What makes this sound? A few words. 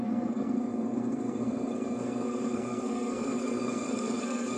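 drill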